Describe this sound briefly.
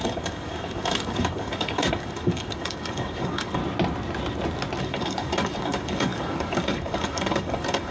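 Hand-cranked drill boring into a log: a dense, irregular run of small clicks and rattles from its gears and bit.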